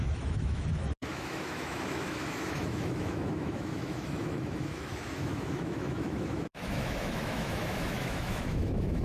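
Storm wind and heavy rain, a loud steady rushing with wind buffeting the phone's microphone. The sound breaks off for an instant twice, about a second in and near seven seconds, as the footage cuts between phone recordings.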